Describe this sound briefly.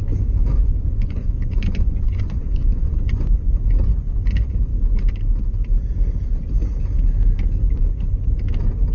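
A car being driven, heard from inside the cabin: a steady low engine and road rumble with frequent small clicks and knocks.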